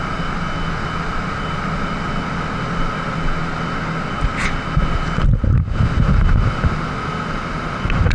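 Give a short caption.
Steady mechanical hum with a constant tone and a low rumble, alongside churning water.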